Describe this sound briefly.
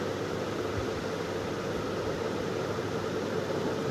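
Steady background noise: an even hiss with a low hum, unchanging throughout.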